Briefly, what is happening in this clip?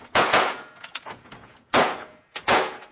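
Rapid gunfire from a shooter running a practical-shooting stage: about three dozen shots in fast strings of several shots each, with short pauses between strings. Steel targets ring with a metallic clang after some of the hits.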